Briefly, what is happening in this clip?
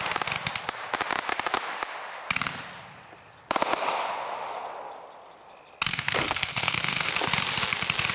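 Dominator Euro consumer fireworks going off.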